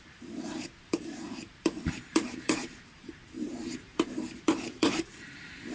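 Pocket knife blade being stroked back and forth on a strop dressed with white wax compound, honing the edge: faint rubbing strokes repeating every half second or so, with a few short sharp clicks among them.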